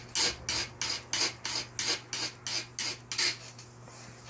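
Fine sandpaper rubbed back and forth on the metal hook part of a sewing machine, at about four strokes a second, stopping about three seconds in. It is smoothing a rough burr gouged by the needle, which snags the thread and makes it tangle.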